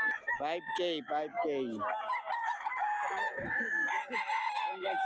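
Several gamecock roosters crowing over one another, with some clucking.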